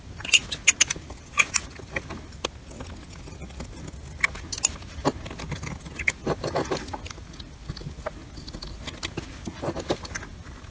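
Small plastic razor blade scraping old adhesive off the edge of an Intel i7-8700K CPU's substrate: a scattering of sharp clicks and short scratches. The loudest clicks come about half a second in, a second later, and about four and a half seconds in.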